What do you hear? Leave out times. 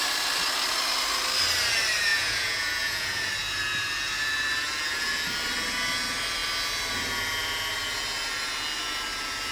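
Corded electric car polisher with a foam pad running against the paint: a steady motor whine whose pitch sags and recovers now and then.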